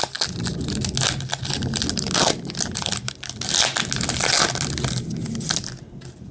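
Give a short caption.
A foil trading-card pack being torn open and crinkled by hand.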